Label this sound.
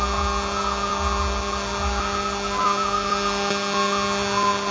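electrical hum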